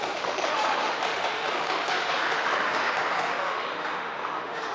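Audience clapping, a dense patter of many hands that thins out and dies down toward the end.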